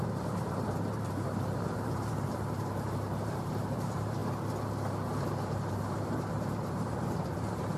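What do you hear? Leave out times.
Small sailing boat's motor running steadily at one even pitch.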